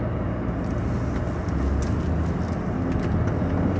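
Car driving slowly, its engine and road noise a steady low hum heard from inside the cabin.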